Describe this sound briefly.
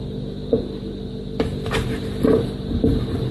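Several light knocks and taps as a stuffed tomato is set into a slotted plastic steaming basket among potato chunks, over a faint steady hum.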